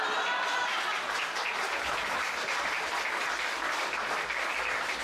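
Live audience applauding after a punchline, with some laughter mixed in at the start.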